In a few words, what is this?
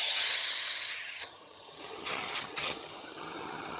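central vacuum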